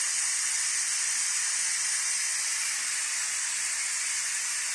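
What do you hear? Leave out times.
Steam hissing steadily out of the pressure-release valve of a Tefal CY505E40 electric multi-cooker, venting the pressure after cooking so the lid can be opened. The hiss slowly weakens as the pressure drops.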